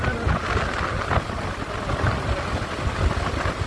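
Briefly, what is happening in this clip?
Wind buffeting the microphone over the steady rumble of a vehicle travelling along a road, with gusty surges throughout.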